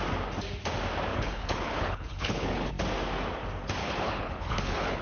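Repeated heavy blows on the control dome's steel wall panels during demolition: a sharp bang every half second or so, irregular, over a continuous rough clatter.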